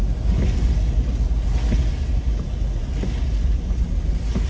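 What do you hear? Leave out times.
Car driving: a steady low rumble of engine and road noise.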